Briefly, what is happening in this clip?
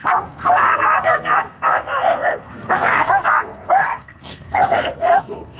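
Dog barking repeatedly: a fast, irregular run of loud barks with short pauses between the runs.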